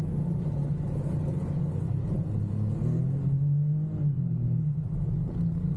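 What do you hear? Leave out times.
Side-by-side UTV engine running and revving up and down as it drives across sand dunes.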